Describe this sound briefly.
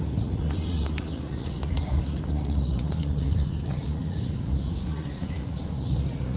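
Cats chewing and eating fish from a bowl: small, irregular wet smacks and clicks.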